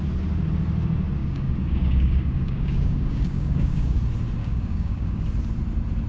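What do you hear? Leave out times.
Inside an Ikarus V127 city bus under way.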